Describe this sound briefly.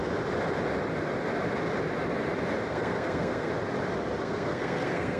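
Steady rush of air around a glider's cockpit and canopy while it is towed behind a towplane, an even hiss with no distinct engine note.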